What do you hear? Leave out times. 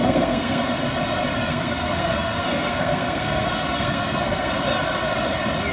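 Rushing whitewater on a canoe slalom course's rapids, with a steady droning hum running underneath.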